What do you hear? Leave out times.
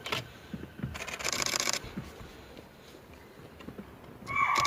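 Camera shutters clicking, single shots and rapid bursts, aimed at a tiger.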